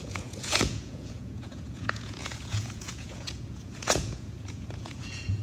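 Plastic packaging of a jelly cup being handled and opened: scattered small crinkles and clicks, with two louder crackles, one near the start and one about four seconds in.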